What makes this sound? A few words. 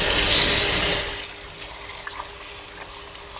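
water tap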